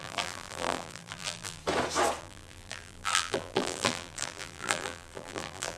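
Clamp being fitted and tightened on the edge of a folding table, with scattered light knocks, clicks and paper rustling from handling the covered panel, over a steady low hum.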